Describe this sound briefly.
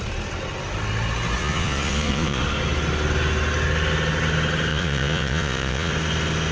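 A motor vehicle engine running in the background with a steady low hum.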